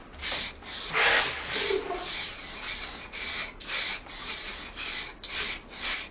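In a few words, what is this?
spray can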